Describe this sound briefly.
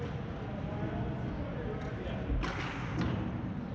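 Ice hockey on-ice sounds: skates scraping the ice and sticks knocking, over a steady rink noise.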